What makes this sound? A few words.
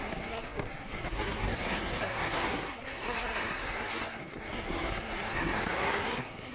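skis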